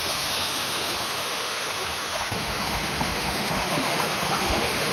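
Small mountain creek rushing steadily over rocks, with a few soft footsteps on wooden boardwalk planks in the second half.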